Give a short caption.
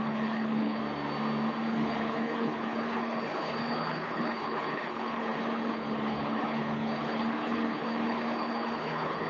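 Sanitaire SC679J commercial upright vacuum running steadily while it is pushed over dry carpet, its 5-amp motor giving a continuous hum and a high whine. The wooden brush roll is lifting the carpet pile in post-vacuuming.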